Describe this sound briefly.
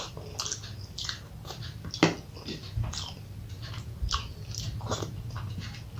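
Close-up chewing and mouth sounds of a person eating rice and curry by hand: irregular wet smacks and clicks.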